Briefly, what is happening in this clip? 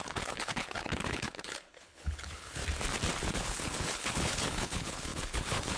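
Plastic packaging crinkled and crushed by hand right against the microphone, making a dense, fast crackle of many small pops.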